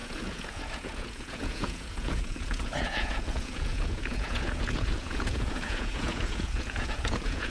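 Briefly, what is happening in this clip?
Mountain bike rolling over a dry, rocky dirt trail: tyres crunching on gravel, with many small clicks and rattles from the bike over a steady low rumble.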